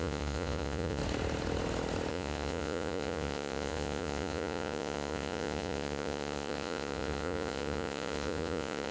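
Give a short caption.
An engine running steadily.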